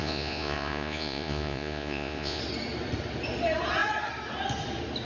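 Volleyball rally in a large gym hall: several sharp slaps of hands and forearms on the ball, with players' short shouted calls, all echoing in the hall.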